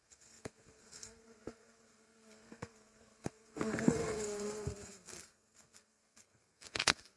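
Honeybees buzzing as they forage on thistle flowers, a steady low hum. About three and a half seconds in, a bee buzzes close to the microphone, much louder for about a second and a half. A couple of sharp knocks come about six and a half seconds in.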